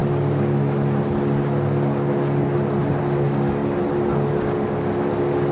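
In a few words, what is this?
boat engine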